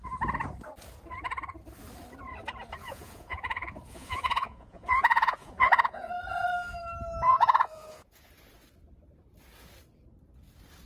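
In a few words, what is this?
turkey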